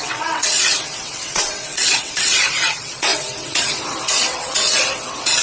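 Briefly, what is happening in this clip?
A metal slotted spatula scraping and clinking against a metal wok in quick repeated strokes as chopped vegetables are stir-fried.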